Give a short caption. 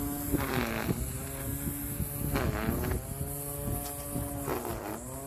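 Small electric string trimmer running with a steady whine.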